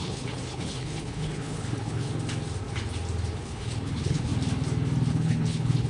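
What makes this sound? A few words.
garden hose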